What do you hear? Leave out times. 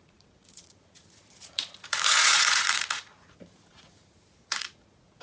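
Plastic beads clicking and rattling as handfuls are scooped from a loose pile and dropped into a plastic organizer's compartments, in short irregular bursts.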